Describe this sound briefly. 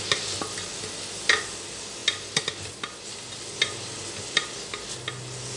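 Wooden spatula stirring sliced onions in an aluminium pressure cooker.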